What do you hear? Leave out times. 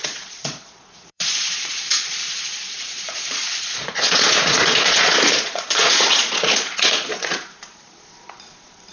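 Dry muesli ingredients (oat flakes, seeds and nuts) shaken from packets into a porcelain bowl, with the plastic packets crinkling. It comes in three spells of rustling and pattering with short breaks between them.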